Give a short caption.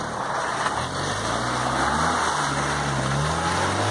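Suzuki Vitara engine revving up and down as the 4x4 crawls through a muddy puddle, with the tyres squelching and splashing in the mud.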